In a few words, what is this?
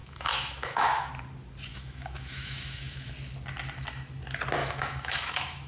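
slime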